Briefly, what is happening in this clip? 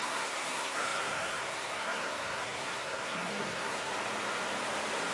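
Steady rushing of floodwater flowing across a flooded street.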